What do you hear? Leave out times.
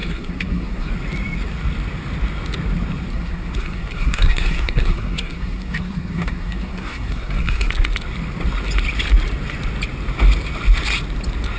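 Choppy sea water slapping and splashing against a small boat's low hull, with occasional louder splashes, over a steady rumble of wind on the microphone.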